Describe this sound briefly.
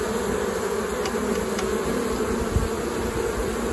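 Honeybees buzzing at a busy hive entrance, a steady hum of many foragers flying in and out, some bringing in pollen.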